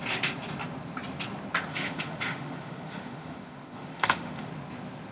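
Wax crayon scratching on paper in short, irregular strokes, hatching stripes onto a drawing, over a faint steady room hum.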